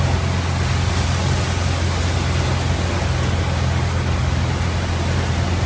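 Pickup truck driving through a flooded street, heard from inside the cab: a steady low engine and road hum under an even hiss of the tyres pushing through water.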